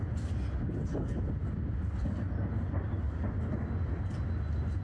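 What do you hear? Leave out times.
A dense fireworks barrage heard from a distance: a continuous low rumble of overlapping booms, with many sharp crackles and pops on top.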